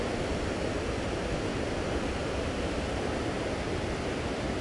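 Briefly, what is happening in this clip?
Water rushing steadily over a spillway into the river below, an even, unbroken wash of falling water.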